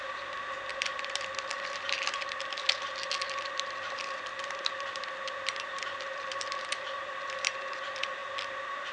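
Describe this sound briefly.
Plastic Rubik's cube being turned by hand: irregular quick clicks and clacks as the layers are twisted, over a steady faint high hum.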